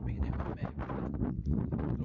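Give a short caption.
Strong wind buffeting the phone's microphone: a loud, steady low rumble with scattered short knocks.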